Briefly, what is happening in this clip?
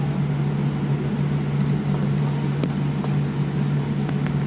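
Steady cabin drone of a jet airliner taxiing, with a constant low hum from its engines running at low power, heard from inside the cabin.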